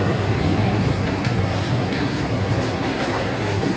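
Steady background din of a busy room, with a few light clicks of metal serving ware.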